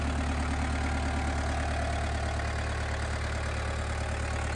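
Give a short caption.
Yanmar FX32D compact tractor's four-cylinder diesel engine idling steadily.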